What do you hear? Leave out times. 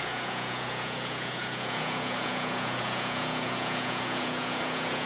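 Harbor Freight portable band sawmill running steadily, its gas engine driving the band blade through a reclaimed barn beam as the saw head is pushed along the track.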